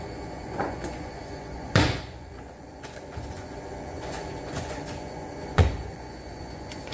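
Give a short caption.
Overhead kitchen wall cabinet door being opened and shut.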